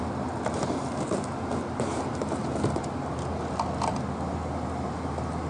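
Handling noise from a shrink-wrapped cardboard game box: about seven scattered light clicks and taps, the loudest a little under one and a half seconds in, with a brief crinkle, over a steady low hum and hiss.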